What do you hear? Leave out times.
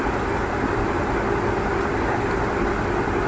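Steady background hum and hiss from the recording setup, with a few faint clicks, likely the computer mouse clicking through a menu.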